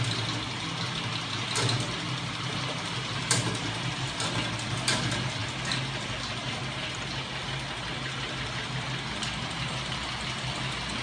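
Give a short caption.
Homemade magnetic 'ornithopter engine' rig running, driven by its battery-powered electric motor.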